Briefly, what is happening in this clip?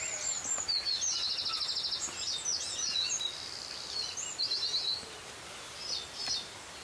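Outdoor birdsong: several birds chirping and trilling throughout.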